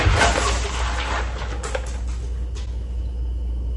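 A short, loud burst of rustling handling noise right at the start that dies away over about a second and a half, then two or three light clicks, over a low steady hum.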